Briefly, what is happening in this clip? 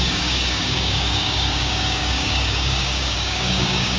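Electric car polishing machines with foam pads running on a car's paintwork: a steady motor hum and whir, with a thin high whine through most of it.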